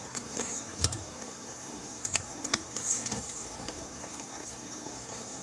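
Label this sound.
keyboard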